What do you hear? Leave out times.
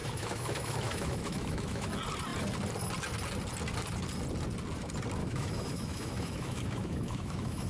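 Horses' hooves clip-clopping on a paved road as saddle horses and teams pulling covered wagons walk past.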